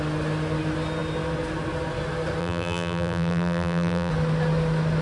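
Street traffic outside an open-fronted café: a steady, low engine hum that grows slightly louder about three seconds in.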